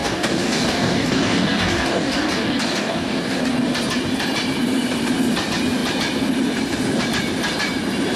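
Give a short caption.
Electric-locomotive-hauled passenger train passing at close range: the coaches roll by with a steady rumble and a run of irregular clicks from the wheels over the rail joints.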